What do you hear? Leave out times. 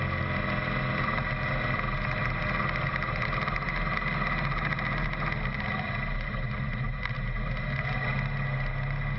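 Motor vehicle engine running steadily at road speed, heard with wind and road noise from a camera mounted on the vehicle.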